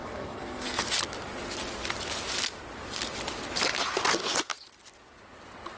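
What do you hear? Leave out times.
Close rustling and crackling of olive leaves and twigs.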